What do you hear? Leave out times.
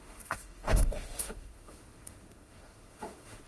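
Knocks and clicks from a safari vehicle's interior being handled.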